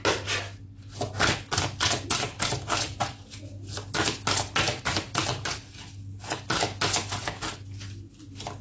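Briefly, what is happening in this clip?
A deck of oracle cards being shuffled by hand.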